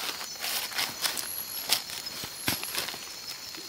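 Dry leaf litter rustling and crackling in short, scattered bursts as a juvenile tegu is handled on the forest floor. A faint, steady chorus of night insects runs behind.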